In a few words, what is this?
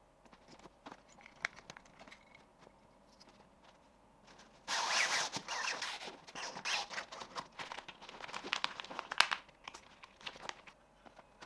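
shock cord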